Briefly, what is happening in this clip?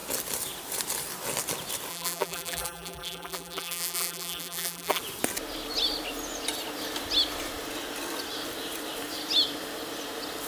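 Yard ambience with small birds chirping.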